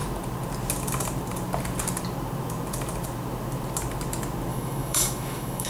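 Computer keyboard typing: scattered light key clicks, then one sharper, louder keystroke about four and a half seconds in. A low steady hum sits underneath.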